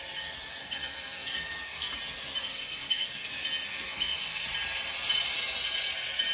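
HO-scale MTH GP38-2 model locomotive's Proto-Sound 3.0 onboard sound playing a diesel engine sound through its small speaker as it runs, with the locomotive bell ringing about twice a second.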